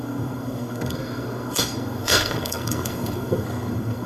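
Two sharp clicks about half a second apart from a plastic game spinner being flicked and spun on the table, over a faint steady hum.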